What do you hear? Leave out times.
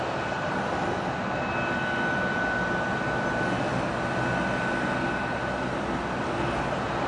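Boeing 737 jetliner's engines running as it rolls along the runway: a steady roar with a faint high whine held over it.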